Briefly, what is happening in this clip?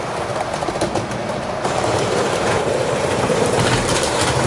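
HO scale model train running on its track: a light electric motor whir with fine clicking of the wheels over rail joints.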